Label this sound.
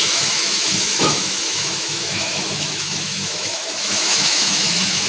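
deep frying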